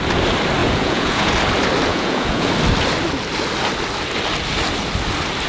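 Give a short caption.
Water rushing and splashing along the hull of a sailboat heeled over under sail in choppy water, with wind buffeting the microphone.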